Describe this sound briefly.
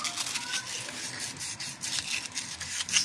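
Rapid scratchy rubbing strokes as the slip rings of an alternator rotor are rubbed clean by hand.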